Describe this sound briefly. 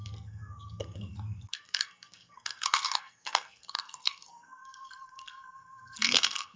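Crisp fried macaroni chicharon being bitten and chewed, a run of sharp crunches and crackles.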